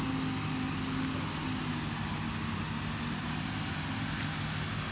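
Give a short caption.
BMC 827 Pro dump truck's diesel engine running steadily while its hydraulic tipper raises the loaded bed to dump.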